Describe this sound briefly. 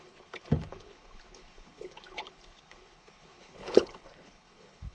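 A plastic minnow bucket being handled in an aluminium canoe: scattered light knocks and clicks against the lid and hull.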